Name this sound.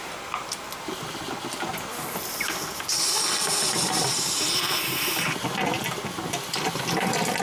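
running water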